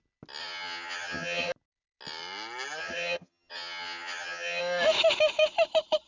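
Toy keyboard's recorded cow moo, sounding three times in a row as the keys are pressed, each moo long and alike. About four and a half seconds in, a fast run of short repeated pulses takes over.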